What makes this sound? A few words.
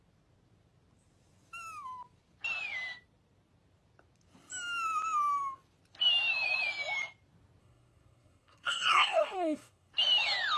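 dog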